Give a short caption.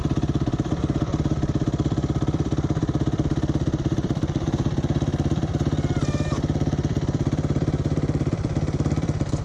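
Dirt bike engine running at low revs, heard close up from a camera mounted on the bike.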